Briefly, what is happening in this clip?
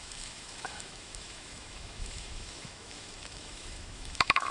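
Diced onion and potato frying and sizzling in a pan over an open wood fire.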